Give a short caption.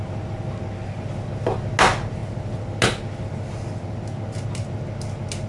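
Kitchen handling sounds as eggs and a small glass bowl are moved about on a worktop.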